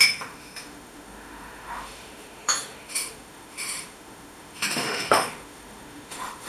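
Metal spoon and spatula clinking and scraping against a wok as a thick tamarind paste is stirred: a run of short, ringing clinks, with the loudest cluster about five seconds in.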